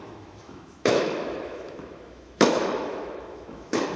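Tennis groundstroke rally: four sharp racket-on-ball hits about a second and a half apart, each ringing out in the echo of an indoor tennis hall.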